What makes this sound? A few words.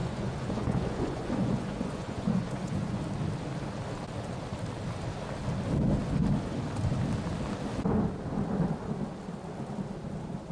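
thunderstorm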